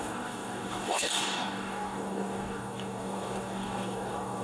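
A golf club striking the ball on a tee shot: a single sharp crack about a second in, over a steady low hum.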